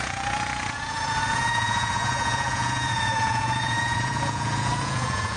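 Off-road vehicle's diesel engine idling steadily, with a steady high whine over it from about a second in that rises slightly near the end.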